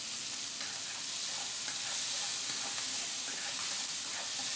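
Snail meat sizzling steadily in a nonstick frying pan as it is stir-fried with chopsticks, with a few light clicks of the chopsticks against the pan.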